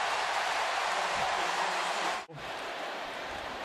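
Steady crowd noise from a large stadium crowd at a football game. It cuts out abruptly about two and a half seconds in and comes back quieter.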